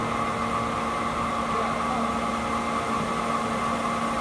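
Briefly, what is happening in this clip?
Steady machinery hum with several constant tones, as from a motor or compressor running.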